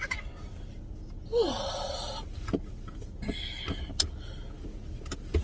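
Car seat belt being pulled out across the body with a rustling whir about one and a half seconds in, then several light clicks as the latch plate is worked into the buckle, over a steady low hum inside the car cabin.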